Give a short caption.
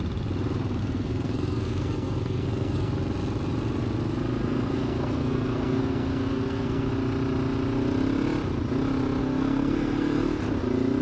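Adventure motorcycle engine running under way on a trail.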